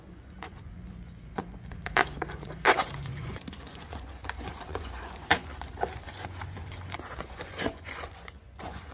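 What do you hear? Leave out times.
Hands tearing open a taped cardboard parcel: packing tape and cardboard ripping and plastic wrapping crinkling, in irregular sharp crackles and snaps over a low steady hum.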